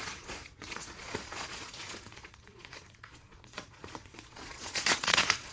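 Plastic mailer bag crinkling as it is cut and torn open with scissors, with a louder stretch of crinkling about four and a half seconds in.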